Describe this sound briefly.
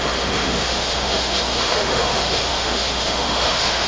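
Pressure washer running, its water jet hissing steadily as it sprays down a car's engine bay, with a thin, steady high whine running under the spray.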